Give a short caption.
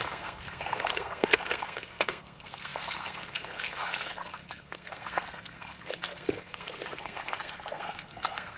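Shallow muddy water sloshing and splashing as people wade barefoot and grope through it with their hands, with irregular small splashes and a few louder ones.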